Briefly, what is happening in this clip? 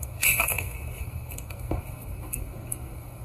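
Small metallic clicks and taps from handling a volume-control potentiometer's metal case as its clamp tabs are pressed down, its shaft held in an adjustable wrench. Scattered light clicks.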